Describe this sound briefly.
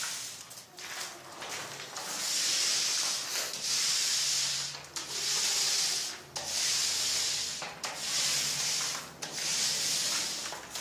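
A paint roller on an extension pole is rolled up and down a wall through wet paint, giving a rasping hiss with each stroke.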